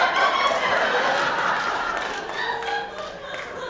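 Theatre audience laughing, loudest just after the start and dying away toward the end.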